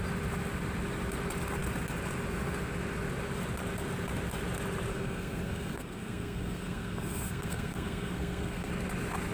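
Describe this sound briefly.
Boxing gloves landing light punches during sparring: scattered soft taps and clicks over a steady low hum.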